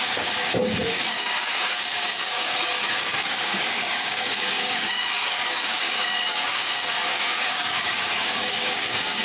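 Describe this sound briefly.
Sawmill band saw running steadily, its blade ripping sengon (Albizia) logs and timber into beams, with a few knocks of wood being handled.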